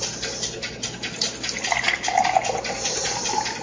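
Coffee pouring from a glass French press into a mug, a faint trickle of liquid.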